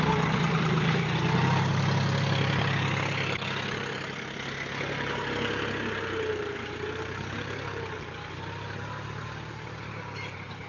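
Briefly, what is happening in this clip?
John Deere tractor's diesel engine running steadily as it pulls a cultivator through soil.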